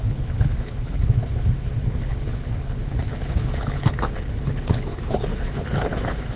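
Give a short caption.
Ford Bronco's 2.7-litre V6 running at low speed as the truck crawls up a loose rocky slope, with wind buffeting the microphone.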